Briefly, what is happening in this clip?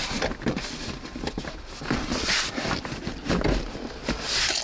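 Tesla Model 3 rear seat cushion being handled and pressed back into place: irregular knocks and clicks with rubbing and rustling of leather and plastic.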